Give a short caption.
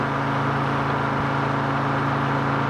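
Frick circular sawmill running, its Detroit Diesel power unit and drive humming steadily.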